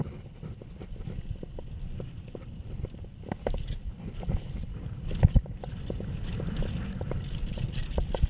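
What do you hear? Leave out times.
Mountain bike riding fast down a dirt trail: tyres rolling on dirt and the bike rattling over bumps, under a constant low rumble.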